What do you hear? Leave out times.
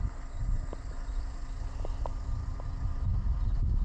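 Low, uneven rumble of a moving vehicle, surging and dropping, with a faint steady hum above it.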